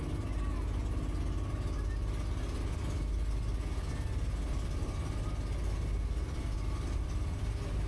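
Motorized outrigger boat's engine running steadily, a constant low hum with water and wind noise over it.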